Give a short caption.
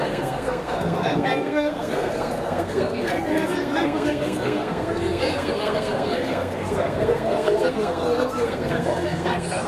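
A crowd of people talking at once: steady, overlapping chatter with no single clear voice.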